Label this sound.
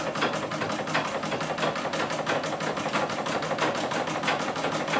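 sewing machine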